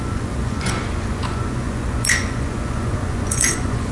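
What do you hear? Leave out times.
Small metal clicks and clinks from a brass capsule multi-tool being handled: its steel bits and brass halves tapping together as it is taken apart, a bit is swapped and it is put back together. The clicks are scattered.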